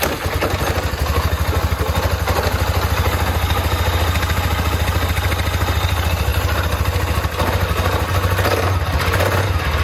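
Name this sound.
ATV engine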